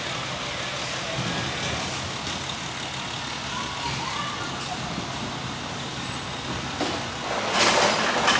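Outdoor traffic ambience: a vehicle engine running with a steady low hum under road noise, growing louder near the end.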